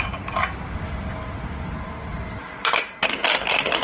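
Aluminium moka pot being assembled by hand: a few light metal clinks as the coffee basket is set into the base, then, about two and a half seconds in, a run of clicks and scrapes as the top chamber is screwed onto the base.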